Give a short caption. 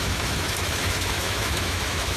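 Heavy thunderstorm rain falling steadily: an even, unbroken hiss of drops with a low rumble underneath.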